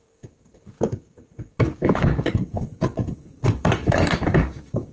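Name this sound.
wood handling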